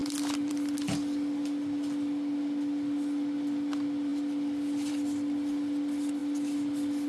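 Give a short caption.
A steady hum holding one pitch throughout.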